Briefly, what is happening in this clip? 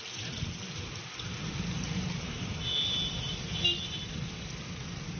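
Steady street noise: a low rumble of road traffic under a constant hiss.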